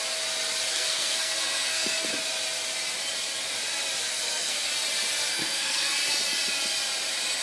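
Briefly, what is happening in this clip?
Blade Nano QX micro quadcopter flying, its four small motors and propellers giving a steady high whirring buzz whose pitch wavers up and down as the throttle and attitude are corrected.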